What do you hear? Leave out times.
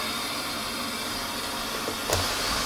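Vacuum hose sucking dirt out of an opened Vorwerk EBK340 (Beam Serenity) power-brush head: a steady rushing hiss of suction.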